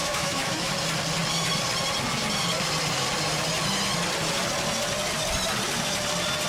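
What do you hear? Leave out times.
Sustained droning electric guitar and bass tones from a live rock band, held and slowly shifting with no clear drumbeat, over the steady hiss of a lo-fi cassette recording.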